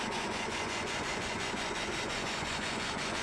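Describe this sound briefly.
Electric bench grinder running steadily while its wheel grinds a steel chaff-cutter blade in spells, a harsh scraping hiss that stops each time the blade is lifted off and the motor hums on alone.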